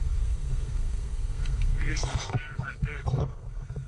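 Wind buffeting an action camera's microphone, a steady low rumble, with a man's voice heard briefly about halfway through.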